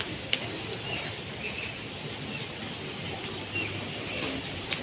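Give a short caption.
Small birds chirping now and then, with scattered sharp clicks over a low background hiss.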